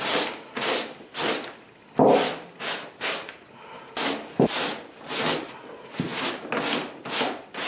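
A sponge rubbed back and forth over crumpled, glaze-coated paper, about two to three wiping strokes a second, as paint is wiped off the raised creases. About two seconds in there is a sharper thump, the loudest sound.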